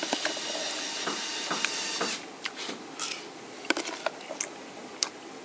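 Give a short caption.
A man chewing a mouthful of spaghetti close to the microphone, with many short, wet mouth clicks and smacks scattered through.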